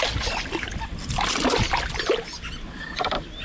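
Water splashing against a small boat, then a few sharp knocks on the hull, about one and a half seconds in and again near the end.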